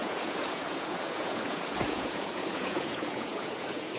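A shallow, rocky stream flowing and splashing over stones in a steady rush, with a brief dull thump about two seconds in.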